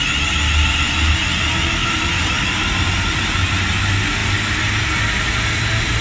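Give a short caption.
Class 350 Desiro electric multiple-unit train passing on the line. A high electric traction whine rises in pitch over a steady rumble of wheels on rail.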